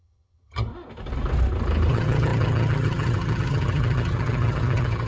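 Range Rover Classic engine started with the key, heard from inside the cabin: a short crank, then it catches about one and a half seconds in and settles into a steady idle.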